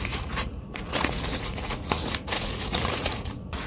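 Paper sandwich wrapper of a Subway foot-long rustling and crinkling as hands unfold it, in a run of short, uneven crackles.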